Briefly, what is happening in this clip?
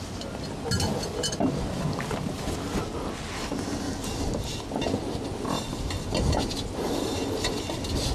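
Metal clinks, scrapes and knocks of filter housing parts being handled and fitted by hand as a new filter element is lined up and worked into place.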